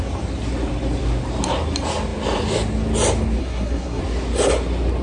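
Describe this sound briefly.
A person eating from a ceramic bowl held up to the mouth: short clicks and scrapes and breaths through the nose over a low steady hum.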